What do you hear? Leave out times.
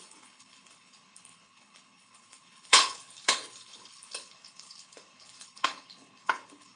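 A metal spatula scrapes and clacks against an aluminium wok while pork pieces fry with a faint sizzle.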